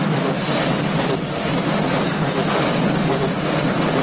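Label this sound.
freight train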